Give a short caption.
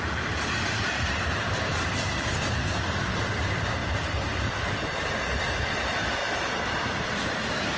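Intermodal freight cars of a Florida East Coast train rolling past at close range: a steady rumble of steel wheels on rail, with scattered clacks as the wheels pass over the rail joints.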